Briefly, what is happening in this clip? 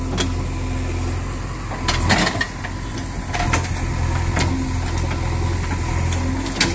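JCB 3DX backhoe loader's diesel engine running steadily under working load, with scattered knocks and clanks as the backhoe bucket works the soil.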